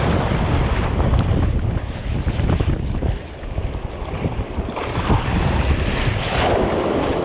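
Ocean surf washing and foaming in the shallows, with wind rumbling on the microphone. The hiss of the wash swells louder for a couple of seconds about four and a half seconds in.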